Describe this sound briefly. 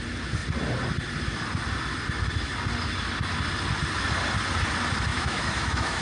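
Busy city-street ambience: steady traffic, passers-by talking, and footsteps on the pavement.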